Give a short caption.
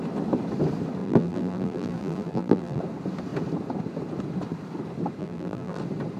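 Automatic car wash heard from inside the car: the wash equipment scrubbing and drumming on the body, with many sharp slaps and knocks.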